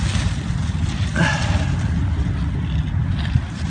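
Steady low outdoor rumble with rustling of leaves as a hand pushes through the foliage of a fruit tree, and a brief higher sound about one and a half seconds in.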